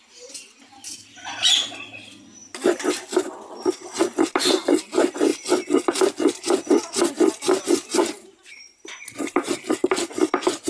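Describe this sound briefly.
Stone hand roller (mano) scraping back and forth on a stone metate, grinding panela with cinnamon into a paste: a rapid gritty rasp of stone on stone.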